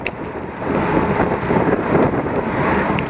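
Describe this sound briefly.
Wind rushing over the microphone of a camera on a bicycle at racing speed, with scattered sharp clicks and knocks throughout.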